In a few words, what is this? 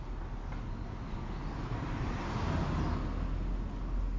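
car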